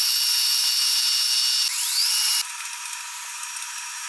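Milling machine spindle running a drill bit into a steel fixture plate, with a steady high-pitched whine. About two seconds in the pitch rises briefly, then the sound drops to a quieter steady hum.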